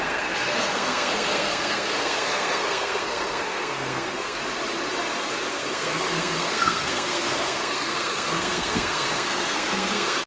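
Several handheld hair dryers blowing at once on a client's hair, a steady loud rushing whoosh that cuts off suddenly near the end.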